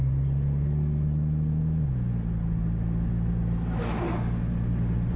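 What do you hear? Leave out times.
Volkswagen 2-liter four-cylinder engine and road noise heard inside the cabin while driving.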